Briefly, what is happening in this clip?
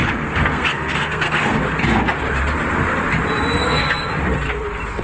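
SEM 656D wheel loader's diesel engine running under load.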